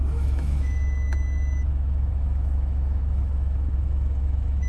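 Isuzu NPR diesel engine idling with a steady low drone, heard from inside the cab. Over it a dashboard beep sounds twice, each a single steady tone about a second long, once about a second in and again near the end, as the DPF regen switch is held to bring up the regeneration request.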